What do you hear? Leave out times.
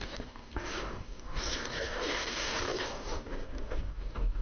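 Close-miked eating of spicy fire noodles: a mouth slurping and chewing the noodles, with a dense run of small wet clicks and smacks.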